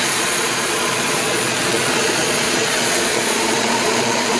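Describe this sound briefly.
Steady aircraft engine noise: an even hiss under a low hum.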